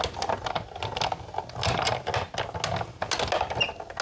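Sizzix Big Shot die-cutting machine being hand-cranked, its rollers drawing a circle die and cutting plates through. It gives a rapid, irregular run of clicks and knocks, with louder knocks about two seconds in and near the end.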